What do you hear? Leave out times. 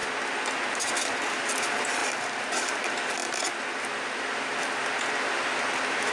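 Steady background hum with scattered light clicks and knocks of metal feeding tongs handled against a plastic insect enclosure.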